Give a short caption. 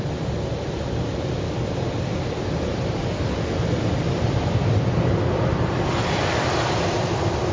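High-pressure water jets from a Karcher Opti Wash 8000's contouring top high-pressure arm spraying onto the car, heard from inside the cabin as a steady rushing hiss over a low rumble.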